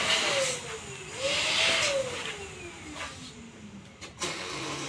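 Electric balloon pump blowing up a balloon in two short bursts. Each burst is a rush of air with a motor whine that rises, then falls in pitch as the motor winds down after the second burst.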